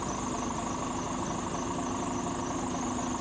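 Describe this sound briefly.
Scania R410 truck's 13-litre straight-six diesel idling steadily, with a constant high whine above the engine note.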